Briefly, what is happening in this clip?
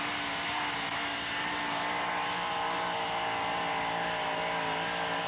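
Modified pulling truck's engine held at full throttle while it drags a weight-transfer sled down the track.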